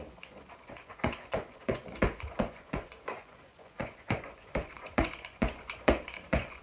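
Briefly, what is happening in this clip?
Boxing gloves hitting a floor-to-ceiling ball in quick combinations.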